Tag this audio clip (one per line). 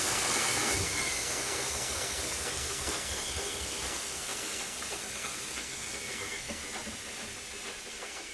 domestic-appliances
spin
spin-cycle
washing
washing-machine